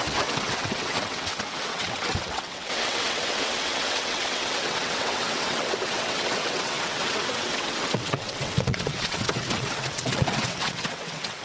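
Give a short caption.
Steady rush of water pouring and splashing into a salmon farm tank.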